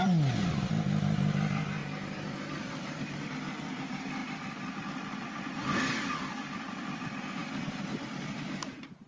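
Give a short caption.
Honda Hornet 250's small inline-four engine idling steadily.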